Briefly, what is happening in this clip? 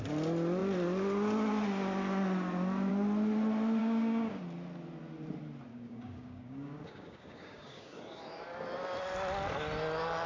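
Rally cars on a loose gravel stage passing one after another, among them a Fiat 131 Abarth, a Ford Escort Mk2 and a Ford Fiesta. Their engines rise and fall in pitch through hard acceleration and gear changes, with gravel noise from the tyres under the engine note.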